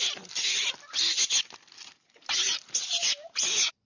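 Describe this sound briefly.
Baby macaque screaming in an angry tantrum.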